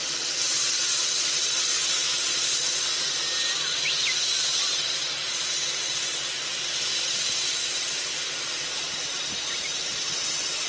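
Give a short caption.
Open-field ambience.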